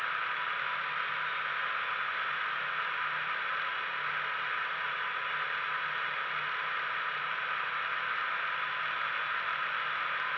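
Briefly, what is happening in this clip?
Steady wind rush over a wing-mounted camera on a Mainair flex-wing microlight trike in flight, with the trike's two-stroke Rotax engine droning underneath.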